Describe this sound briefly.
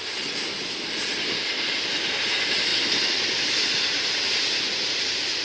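Double-stack container train's loaded well cars rolling past: a steady rushing hiss of steel wheels on the rails with some clickety-clack, swelling and easing a little as the cars go by.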